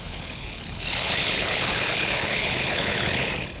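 Electric demolition hammer chiselling out the soil and paving around a bollard's base, mixed with passing road traffic including a lorry; the steady din grows louder about a second in.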